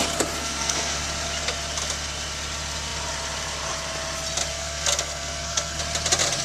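Rock crawler's engine running at low revs as it climbs a boulder, a steady low drone whose note shifts about six and a half seconds in. Scattered sharp cracks and snaps come over it.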